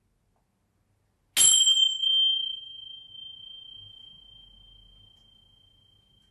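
A small metal object struck once about one and a half seconds in, ringing one clear high tone that fades slowly over about five seconds, with a brief bright clang at the strike.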